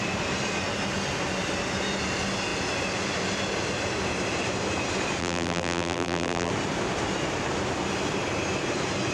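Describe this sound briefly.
Autorack freight cars rolling past at steady speed: a continuous rumble of steel wheels on rail. A thin high squeal from the wheels wavers in and out over it.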